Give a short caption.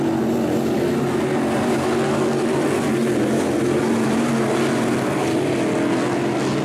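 A pack of dirt late model race cars with GM 604 crate V8 engines running at racing speed, a loud, steady drone of overlapping engine notes that rise and fall slightly as the cars lap.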